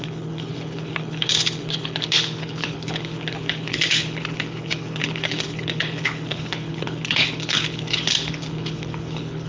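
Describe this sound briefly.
A Pembroke Welsh Corgi chewing a dehydrated duck foot.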